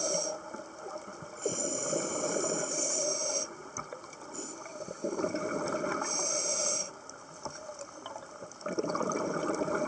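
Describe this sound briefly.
Scuba diver's breathing through a regulator, heard underwater: a hissing draw of air.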